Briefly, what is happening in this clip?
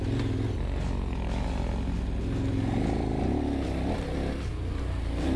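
KTM 1190 Adventure R's V-twin engine running under load on a dirt trail, its note rising and falling as the throttle is worked.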